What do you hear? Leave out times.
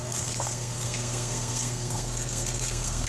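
Grapevine leaves rustling and a kitten's claws scrabbling on the vine's bark as it climbs: a run of short, sharp scratches and ticks, irregularly spaced, over a steady low hum.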